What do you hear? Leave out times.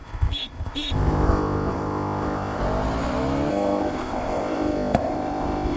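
KTM Duke 390 (2024) single-cylinder engine pulling away from a standstill and accelerating.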